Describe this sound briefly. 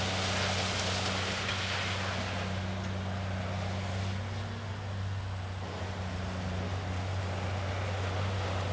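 Diesel engines of large mining haul trucks running at steady speed.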